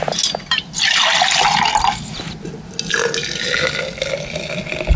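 Water running for about a second, then fainter water sounds.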